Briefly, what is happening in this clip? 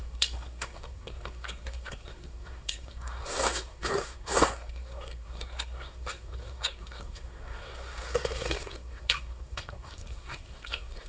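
Close-miked eating sounds: mouthfuls of budae jjigae (noodles, sausage and meatball in broth) being chewed, with small clicks of chopsticks and a wooden spoon.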